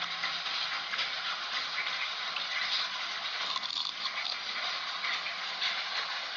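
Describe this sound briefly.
Rain falling.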